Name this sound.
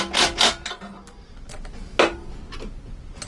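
cordless drill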